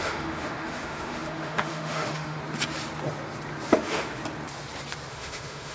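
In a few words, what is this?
kitchen utensils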